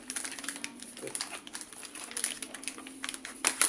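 Clear plastic air-column cushion packaging crinkling and crackling as it is handled, in irregular crackles that grow louder near the end.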